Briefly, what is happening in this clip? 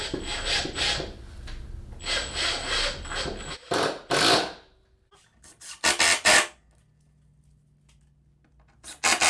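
Large plywood sheets scraping as they are shifted and flipped over.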